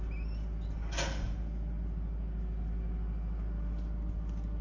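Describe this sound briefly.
A steady low engine or motor hum.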